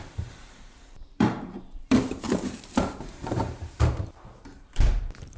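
Plastic drawers of a Bosch fridge-freezer being slid and pushed shut: a handful of sharp knocks and clatters, the loudest about one and a half seconds in and again near the end.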